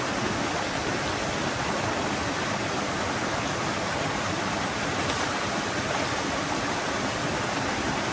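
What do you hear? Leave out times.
Steady rushing of a shallow rocky stream flowing over stones.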